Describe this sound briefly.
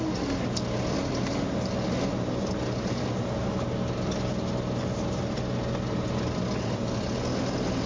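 Heavy truck's diesel engine running at a steady, even pitch.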